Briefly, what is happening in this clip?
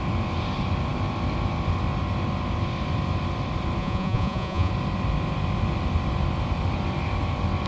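Steady mechanical hum with a low rumble.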